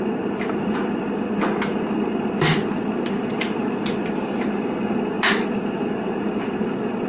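Wax crayons being handled and set down on a hard tabletop and board: a scatter of light clicks and taps, two sharper ones about two and a half seconds in and again past the middle, over faint room hiss.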